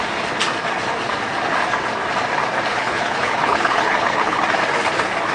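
Wire shopping trolley being pushed along, its wheels rolling over the hard shop floor with a steady noise that drops away near the end.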